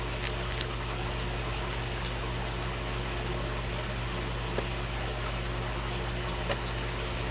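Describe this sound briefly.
Steady trickling of running water in a koi holding tub, over a low steady hum.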